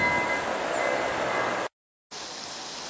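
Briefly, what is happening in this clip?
Railway level-crossing warning bell ringing as a steady chime over a rushing background.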